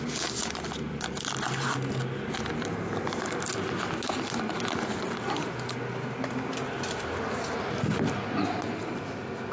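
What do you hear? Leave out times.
Clear plastic team bag crinkling and rustling as a hard plastic graded-card slab is slid into it and handled.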